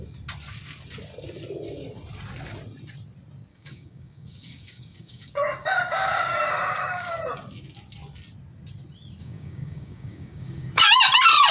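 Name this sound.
junglefowl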